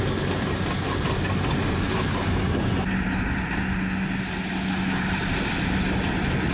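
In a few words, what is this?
bulldozer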